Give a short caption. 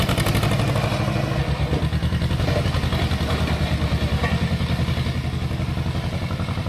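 A road roller's engine running loudly with a rapid, even pulse as the roller drives over heaps of glass liquor bottles.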